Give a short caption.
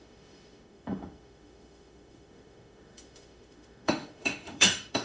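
Ceramic dinosaur-shaped cookie jar: its lid clinks against the jar as it is lifted off.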